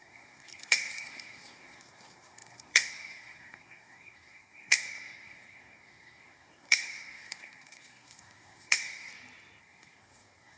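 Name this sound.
percussion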